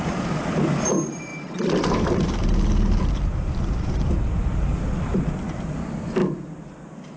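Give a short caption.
Brown-eared bulbul bathing in a water container, splashing in several short bouts over a steady low rumble.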